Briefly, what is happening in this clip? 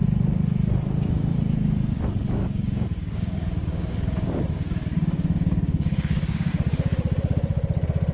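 A 125 cc pit bike's single-cylinder engine running steadily as the bike rides along, its note rising and easing a little with the throttle.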